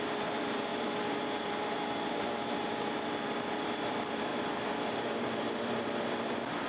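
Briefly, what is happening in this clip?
Ship's engine-room machinery running: a loud, steady drone with several constant whining tones over a hiss.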